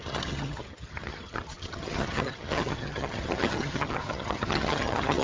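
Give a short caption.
RFN electric dirt bike ridden over a rocky trail: tyres crunching over rocks and leaf litter.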